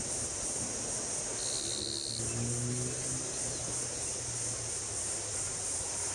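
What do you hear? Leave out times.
Cicadas chirring steadily in a high, even drone.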